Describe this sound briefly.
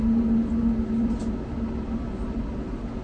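Steady engine and airflow noise inside the cabin of an Airbus A321neo airliner in flight, with a low, even hum under a constant rush.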